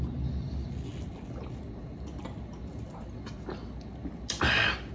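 A man drinking from a plastic water bottle: faint swallowing and small mouth ticks, then a short, louder breath out about four and a half seconds in.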